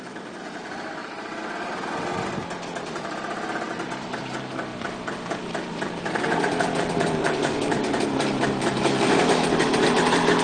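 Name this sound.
motorcycle engine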